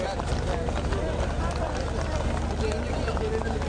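Several people talking at once in a busy crowd, with a steady low rumble underneath.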